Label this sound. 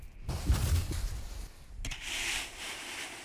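snow shovel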